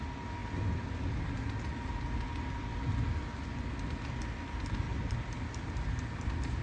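Model freight train of loaded flatcars rolling past on the layout track: a steady rushing hiss and low rumble from the wheels, with faint ticks as they click over rail joints, more of them in the second half. A thin steady whine sits under it throughout.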